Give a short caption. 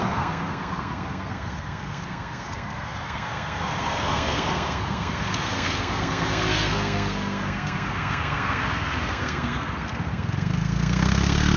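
Road traffic going by: car and motorbike engines passing one after another, each swelling and fading.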